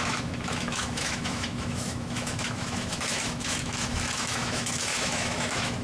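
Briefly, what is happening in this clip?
Brown packing paper crinkling and rustling in irregular bursts as a kitten shifts and paws about inside it.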